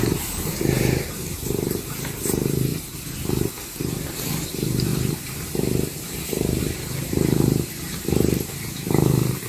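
Tabby cat purring steadily, the purr swelling and easing a little more than once a second with its breathing; it cuts off suddenly near the end.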